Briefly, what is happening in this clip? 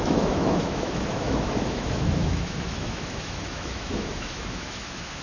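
Soft rain.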